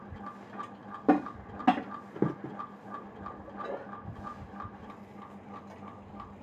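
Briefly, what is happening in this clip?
Background room noise with scattered sharp clinks and knocks.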